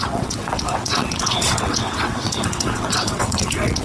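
Slow cooker of corned beef and cabbage simmering: faint bubbling of the broth with small, irregular pops.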